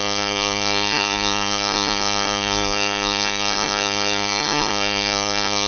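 Steady electrical mains hum with a buzzy stack of overtones, unchanging throughout.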